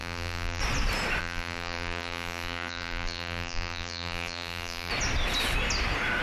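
A songbird calling in short, high, down-slurred notes, about two a second, over steady outdoor background noise with a low rumble.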